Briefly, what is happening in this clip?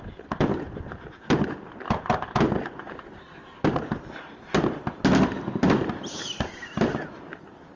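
Fireworks display.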